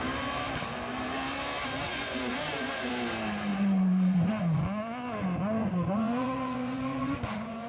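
Rally car engine, likely the Renault Clio in view, revving hard. The engine note sinks, then swings sharply up and down several times about four and a half seconds in as the car takes a corner, and then climbs steadily as it accelerates away.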